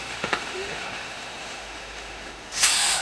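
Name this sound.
toy rip cord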